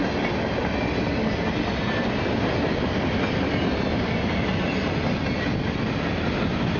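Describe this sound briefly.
Freight train cars, covered hoppers and boxcars, rolling past: steel wheels on rail making a loud steady rumble and clatter.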